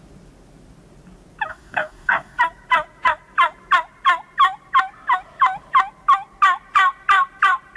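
Turkey yelping: a fast, loud run of about twenty sharp, falling yelps, about three a second, starting about one and a half seconds in and stopping near the end.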